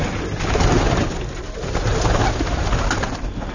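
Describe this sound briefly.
Domestic pigeons cooing in an aviary.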